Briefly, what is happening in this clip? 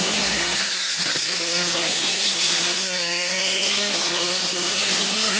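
Several racing motorcycles' engines revving together as a pack goes round the track. Their overlapping pitches rise and fall as the riders open and close the throttles.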